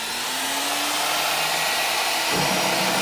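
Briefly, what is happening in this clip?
A click.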